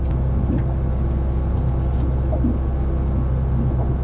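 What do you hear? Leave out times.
Air conditioner running with a steady low hum.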